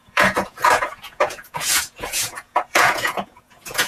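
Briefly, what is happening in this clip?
Hands handling the disassembled LED TV, making irregular clicks, taps and scrapes of its plastic and metal parts.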